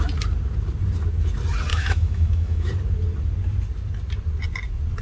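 Nylon paracord rubbing and sliding as hands thread and pull it through a knot, in a few short faint rustles, the loudest about one and a half seconds in, over a low steady hum.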